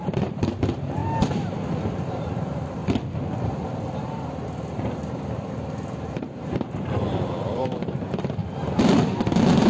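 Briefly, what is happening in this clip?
Fireworks display.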